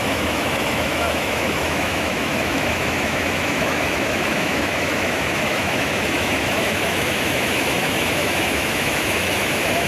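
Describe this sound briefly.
Shallow mountain stream rushing steadily over rocks, an even wash of water noise.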